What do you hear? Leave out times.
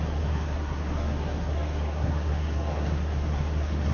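Steady low city hum, with a constant low drone and faint voices in the distance.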